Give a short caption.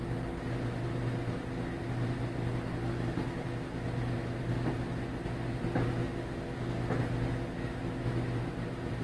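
Vehicle engine idling with a steady, even hum.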